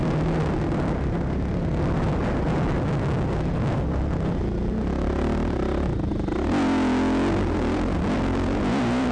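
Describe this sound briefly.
Motocross bike engine heard from an onboard camera, revving up and down repeatedly as the rider throttles on and off around a dirt track. A loud rushing noise of wind on the microphone runs under it.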